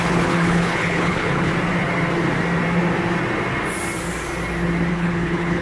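Steady rumble of a subway train at the station, with a low hum that drops in and out and a short hiss about four seconds in.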